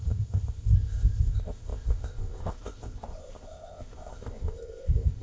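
Backyard hens clucking, with two drawn-out calls about three and a half and four and a half seconds in. A low rumble on the microphone runs beneath and is the loudest sound.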